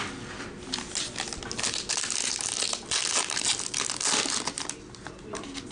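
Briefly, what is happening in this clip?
Plastic and foil wrapping crinkling and tearing in irregular crackly bursts as a trading card box is unwrapped and its foil card packs are torn open.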